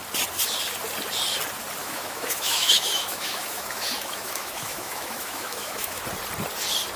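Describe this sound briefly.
Seawater lapping and trickling among shoreline rocks.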